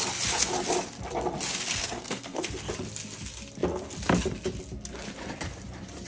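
Tissue paper rustling and a cellophane-wrapped paper pad crinkling as they are handled and lifted out of a box, in an irregular run of crinkles and soft knocks.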